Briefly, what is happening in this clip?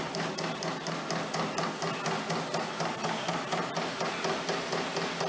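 Trumpf Trumatic 2020R 22-ton CNC turret punch punching sheet metal.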